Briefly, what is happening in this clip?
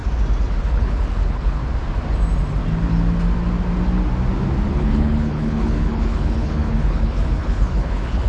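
Road traffic: a steady rumble of passing cars, buses and trucks.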